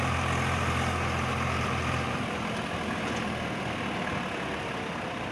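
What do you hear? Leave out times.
Swaraj 735 XT tractor's three-cylinder diesel engine running steadily while pulling a loaded trolley, heard from the driver's seat.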